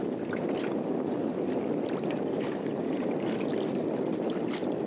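Steady wind and choppy lake water slapping against a fishing boat's hull, with light scattered ticks over the top.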